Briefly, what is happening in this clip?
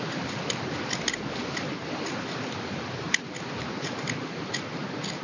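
A knife blade shaving and scraping a stick of resin-rich pine fatwood into curls and fine powder for fire starter: dry scraping strokes with small clicks here and there, over a steady rushing background noise.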